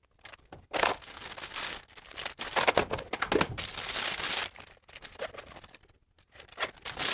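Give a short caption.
Hands rummaging through plastic-bagged accessory parts: crinkling plastic and small parts clicking and knocking together, in irregular bursts with short pauses.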